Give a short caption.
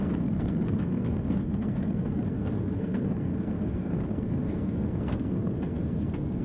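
Airbus A330-300 touching down and rolling out, heard inside the cabin.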